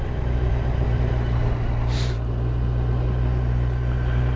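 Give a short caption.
Motorcycle engine under way.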